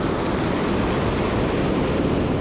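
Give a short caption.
Ocean surf breaking and washing up over a stony beach, swelling and easing with each incoming wave, with wind noise on the microphone.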